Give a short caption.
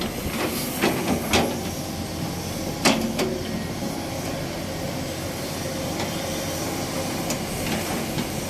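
Sumitomo crawler excavator's diesel engine running steadily as the machine works.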